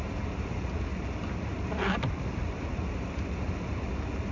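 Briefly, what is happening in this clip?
Inside a car driving slowly on a wet road: steady engine and road rumble with tyre noise on the wet surface.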